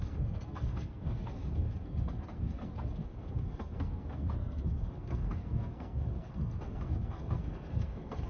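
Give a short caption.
Steam locomotive running with a steady low rumble.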